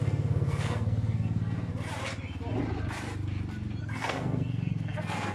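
A hoe scraping through wet concrete mix on the ground, with short strokes about once a second, over a small engine running steadily.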